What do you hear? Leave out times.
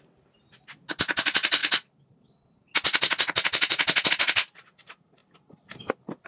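Hammer driving nails into thin wooden battens: four runs of rapid, closely spaced blows, with scattered single knocks between them.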